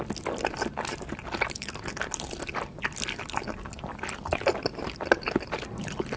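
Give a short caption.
Eating sounds of black bean noodles and sauced fried chicken.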